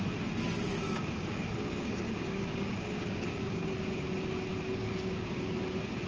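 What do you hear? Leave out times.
Tractor engine running steadily, heard from inside its cab, with a combine harvesting corn close alongside.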